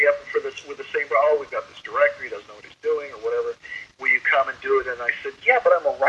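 Speech only: a man talking, with a couple of brief pauses.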